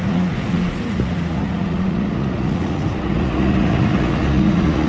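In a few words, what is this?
vehicle engine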